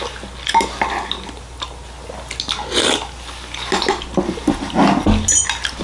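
Close-miked eating sounds: a person chewing and smacking on spoonfuls of pork congee, with small wet mouth clicks. A spoon clinks against the ceramic bowl once about five seconds in.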